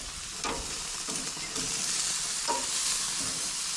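Pork chops sizzling steadily on the grates of a gas grill, with a few sharp clicks of metal tongs against the grates and meat as the chops are turned and lifted off.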